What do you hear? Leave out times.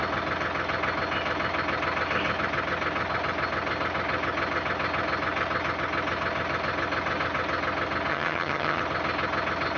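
Sonalika Tiger 55 hp tractor's diesel engine idling steadily.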